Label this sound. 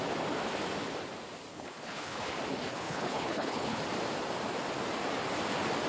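underwater water noise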